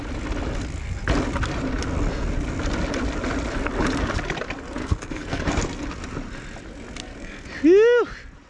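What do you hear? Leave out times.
Electric mountain bike riding down a rocky dirt trail: tyres crunching over dirt and stones, the bike rattling, and wind on the camera.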